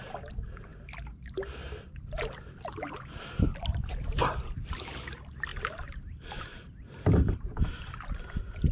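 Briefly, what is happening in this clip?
Water splashing and sloshing around a plastic kayak as a hooked snook thrashes at the surface beside it.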